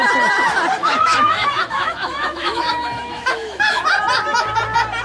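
A group of people laughing and talking over each other, several voices at once.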